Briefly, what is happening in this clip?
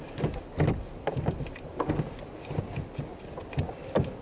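Hand work at an Opel Zafira A's plastic glovebox: a screwdriver undoing its screws, with scattered clicks, taps and knocks of tool, screws and trim.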